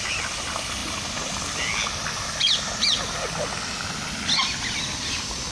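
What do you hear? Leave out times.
Short, high-pitched bird calls.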